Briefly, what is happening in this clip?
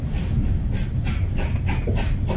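Heritage railway carriage running along the line, heard from inside the coach: a steady low rumble from the wheels on the track, with frequent irregular clicks and rattles.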